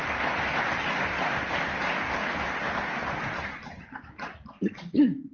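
Audience applause, steady and dense at first, breaking up into scattered separate claps about four seconds in and dying away near the end.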